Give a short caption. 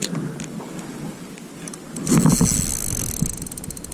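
Spinning reel being cranked.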